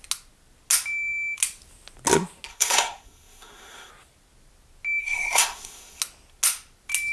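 Shot timer beeping a short high start tone and then the par tone two seconds later, heard twice. Between each pair, a pistol is drawn from its holster with a rustle, and its trigger is dry-fired with a sharp click just before the par beep.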